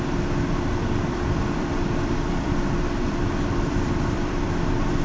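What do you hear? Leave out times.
Route bus heard from inside the cabin.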